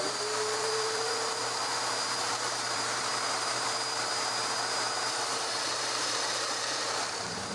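Festool Domino joiner running with its dust extractor connected while cutting a mortise in a walnut leg: a loud, steady rushing hiss with a high whine, and a lower tone that rises just after the start as a motor spins up. Near the end the sound eases slightly.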